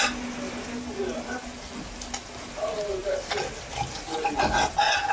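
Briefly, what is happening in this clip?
Kitchen knife sawing through a crisp bacon-wrapped chicken roll and scraping on the plate beneath it.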